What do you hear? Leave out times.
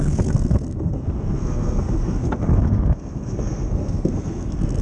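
Wind buffeting the microphone over the rumble and hiss of a wooden ice boat's runners gliding across lake ice, with the hull and rigging rattling.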